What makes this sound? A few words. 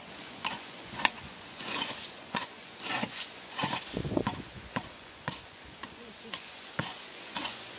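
hoe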